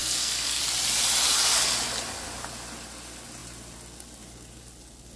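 Vegetable broth poured into a hot frying pan of toasted rice, sizzling. The sizzle swells to its loudest about one and a half seconds in, then steadily dies away as the liquid covers the pan and cools it.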